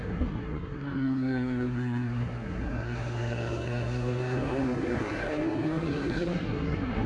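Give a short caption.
Aprilia RS 125's single-cylinder two-stroke engine heard onboard at racing speed, its pitch climbing through the gears and dropping at each shift and on braking for bends. Wind rushes over the microphone.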